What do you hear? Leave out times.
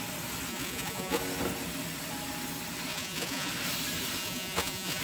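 Shredded cabbage sizzling as it hits the hot oil in a nonstick frying pan with browned sliced beef, stirred around with a spatula.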